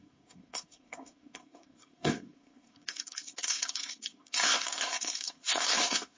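Foil wrapper of a hockey card pack being torn open and crinkled, in several loud crackling bursts during the second half. Before it, a few light clicks and a single tap from cards being handled.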